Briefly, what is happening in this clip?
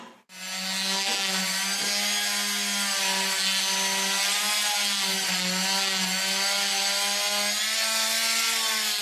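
A rotary tool runs steadily at a held pitch, working on a small brass lighter.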